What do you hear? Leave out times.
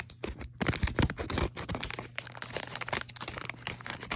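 Foil LEGO Minifigures blind-bag packet crinkling and crackling as hands squeeze and handle it, in irregular spells with brief pauses.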